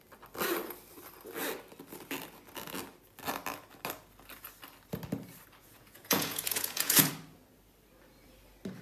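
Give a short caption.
Clear plastic packaging crinkling and rustling as it is handled, with small clicks and taps of the stationery, in irregular bursts and a few louder crackles.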